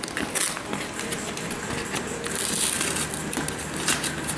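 A folding knife slits the edge of a cardboard Priority Mail envelope, then the stiff cardboard rustles as it is pulled open. Scattered clicks and a short scraping stretch run through it.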